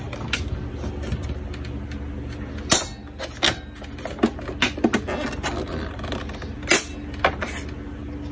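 Clicks and snaps from handling the Bell & Howell 2580 16mm projector's reel arm and its release catch. Two sharp snaps stand out, about three seconds in and again about four seconds later, with lighter clicks in between, over a steady low hum.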